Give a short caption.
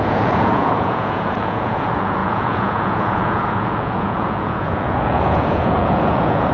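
Heavy diesel trucks with trailers passing close by on a highway one after another. Each pass brings a swell of engine and tyre noise, with brief lulls between passes.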